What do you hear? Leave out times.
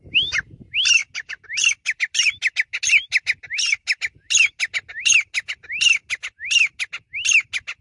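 Grey francolin calling.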